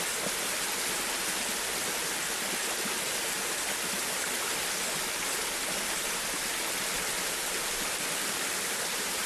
Afon Glaslyn - River passing over rocks with birdsong
The river Afon Glaslyn as it feeds off lake Lyn Dinas. Recorded on a clear day with little wind
Cymru / Wales, United Kingdom, 24 June 2021